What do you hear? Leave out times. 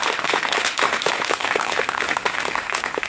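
Audience applauding.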